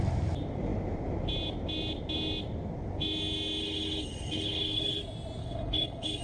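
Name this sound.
horn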